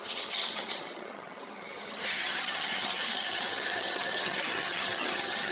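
Kitchen tap running into a stainless steel sink as hands are washed under it; the flow comes on about one and a half seconds in and stays steady, with a few light clicks and splashes.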